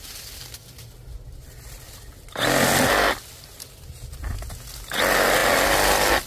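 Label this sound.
reciprocating saw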